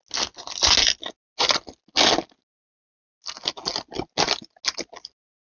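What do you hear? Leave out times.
Foil wrapper of a football trading-card pack being torn open and crumpled by hand.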